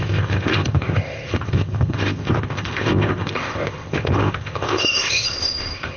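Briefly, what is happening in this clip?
A steel wrench clinking and knocking against the intermediate steering shaft as it is pried free of the steering column, a run of small irregular clicks and knocks.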